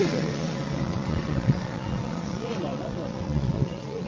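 Al Ghazi tractor's diesel engine idling steadily, with people talking in the background.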